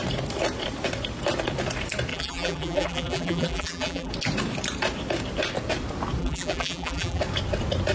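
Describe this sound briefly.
Close-miked chewing and crunching of peanuts in chili sauce and Laba garlic, a quick run of sharp crunchy clicks with wet mouth sounds, and now and then a spoon against the plate.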